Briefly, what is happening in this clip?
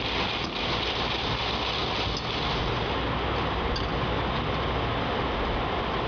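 Peanut roaster machine running: a steady, dense rushing noise with a low hum underneath.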